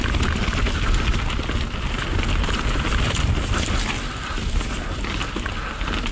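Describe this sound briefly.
Mountain bike ridden along a wet trail: tyres rolling over wet, stony ground with many small rattles and clicks from the bike, and wind rumbling on the microphone.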